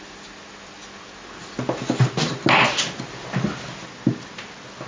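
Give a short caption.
Small irregular knocks and clicks of wooden sticks handled on a wooden tabletop while yarn is wound and tied around them.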